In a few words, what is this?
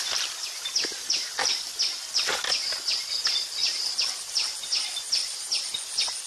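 water splashing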